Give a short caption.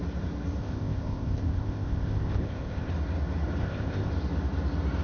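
Norfolk Southern diesel locomotive passing close by with a deep, steady rumble.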